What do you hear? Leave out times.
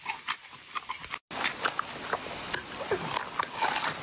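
Giant panda eating a bamboo shoot: crisp crunching and snapping as it bites.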